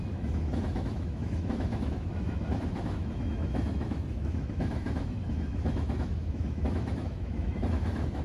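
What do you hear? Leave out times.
BNSF grain train of covered hopper cars rolling past, steel wheels clicking over the rail joints in a steady rapid clatter over a low rumble.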